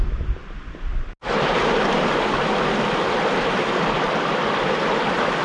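Steady rushing of a creek, starting abruptly about a second in; before that only a faint low rumble.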